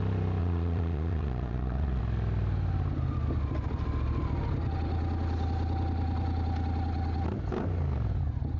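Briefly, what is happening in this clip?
Honda X-ADV 750's parallel-twin engine breathing through a full Akrapovic exhaust at road speed. The revs rise and fall again and again as the scooter accelerates and slows through the bends.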